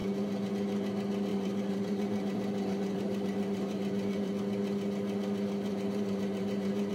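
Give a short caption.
Charnwood B250 bandsaw running with no load, a steady hum from its motor and freely running blade. The blade runs clear of the guide bearings, with no movement on the bearings.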